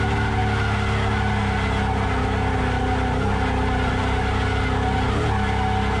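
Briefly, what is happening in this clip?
Ford SN95 Mustang drift car heard from inside the cabin: the engine held at high revs while the tyres skid and squeal through a drift.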